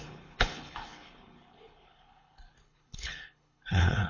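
A computer mouse clicked: one sharp click about half a second in and a fainter one soon after.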